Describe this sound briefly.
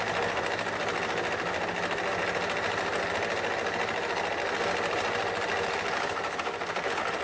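Homemade jaw rock crusher running, driven by an electric motor through a belt and pulley: a steady motor hum under a constant rapid rattle of clicks and cracks from the cam-driven jaw working on gold-bearing quartz ore.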